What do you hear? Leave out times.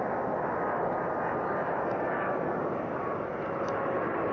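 Twin-engine Boeing 777-200ER jetliner on final approach, its engines giving a steady roar with a faint whine on top, growing steadily louder as it comes closer.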